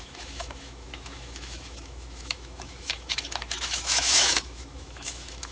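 Pages of a handmade paper junk journal being handled and turned: faint paper rustling and light taps, with one louder rustle about four seconds in.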